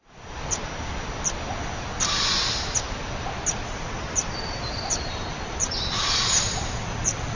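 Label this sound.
chirping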